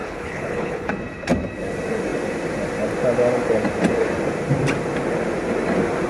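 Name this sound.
background hum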